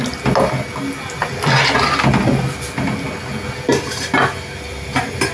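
A metal spoon stirring thin curry in a metal pan: wet sloshing and scraping, with a few sharp clinks of the spoon against the pan.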